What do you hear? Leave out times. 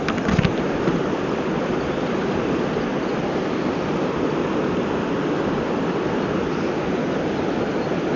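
Steady rush of flowing river water.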